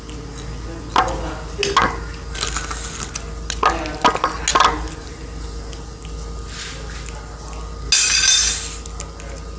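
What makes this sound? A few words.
spoon on plate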